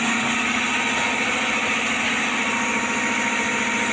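Steady machine hum with a constant low tone and an even hiss above it, unchanging throughout.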